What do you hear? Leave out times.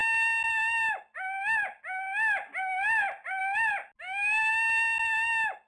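Peacock calling.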